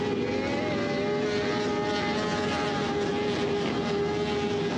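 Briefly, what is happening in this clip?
Motorcycle engines running and revving, more than one at a time, their pitch rising and falling throughout.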